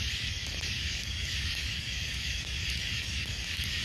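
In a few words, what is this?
owl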